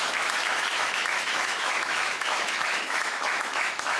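Audience applauding steadily, welcoming a speaker to the podium.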